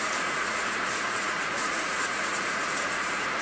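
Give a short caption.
Engine lathe running steadily with a high-speed steel tool cutting an eccentric (offset) diameter on a weld-repaired steel shaft: an even whirring hiss of the machine and the cut.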